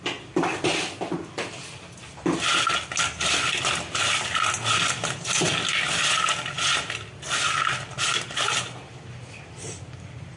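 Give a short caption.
Fried kurkure sticks being tossed with spice powder in a stainless steel bowl.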